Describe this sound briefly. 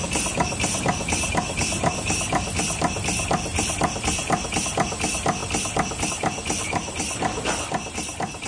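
PM Research model steam engine, a horizontal single-cylinder engine, running on compressed air at about 4 PSI: an even, rapid chuff of exhaust hiss with each stroke, with air leaking from unsealed joints.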